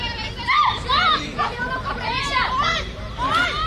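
Several high-pitched young women's voices shouting and cheering in short overlapping calls, the loudest shout about three-quarters of a second in.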